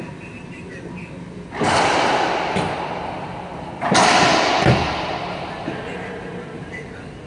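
A racquetball being struck hard inside an enclosed court. There are loud echoing hits about one and a half seconds in and again about three and a half seconds in, and a sharp crack just under a second after the second one is the loudest. Each hit trails off in the court's ringing echo.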